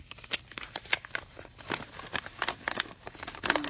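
Folded sheets of writing paper being unfolded and handled by hand: a quick, irregular run of crinkles and rustles.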